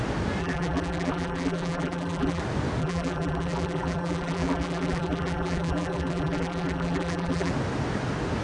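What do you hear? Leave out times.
Steady rush of a forest stream flowing over rocks and a small cascade.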